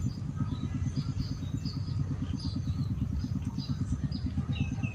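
Small birds chirping: short, high calls repeating every half second or so, a few gliding downward. Underneath them runs a low, fast, even pulsing hum like a distant engine running.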